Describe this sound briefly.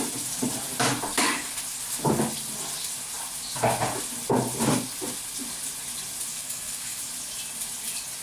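Kitchen clatter.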